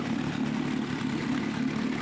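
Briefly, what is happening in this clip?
A 1957 West Bend 7.5 hp two-stroke outboard motor running steadily at an even speed in a test barrel, its lower unit churning the water. It is running on a new head gasket after two snapped head bolts were repaired.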